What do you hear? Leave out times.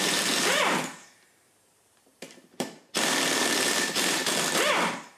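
Pneumatic impact wrench hammering as it loosens the rocker-shaft bolts on a Subaru cylinder head, in two bursts.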